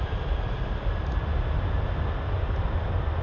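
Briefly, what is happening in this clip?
Four Rolls-Royce RB211-524D turbofans on a Boeing 747-200 freighter spooling up for take-off.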